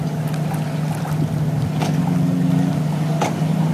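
An engine idling with a steady low hum. A second, higher note joins it for about a second, around two seconds in.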